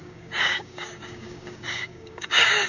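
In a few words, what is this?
snort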